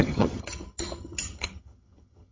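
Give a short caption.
A person chewing food close to a clip-on microphone.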